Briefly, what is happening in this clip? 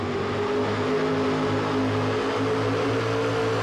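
Economy hot rod pulling tractor's engine at full throttle under load, pulling a weight-transfer sled.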